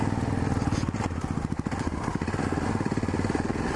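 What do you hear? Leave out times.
Yamaha XT 660Z Ténéré's single-cylinder engine running steadily while the bike is ridden, with a continuous rush of wind and road noise over it.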